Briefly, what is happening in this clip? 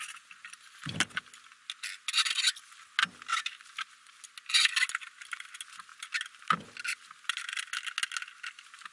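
Hands working a bulk candy vending machine: a steady run of clicks, rattles and metallic jingling as the clear plastic candy canisters are taken off and handled, with several dull knocks scattered through.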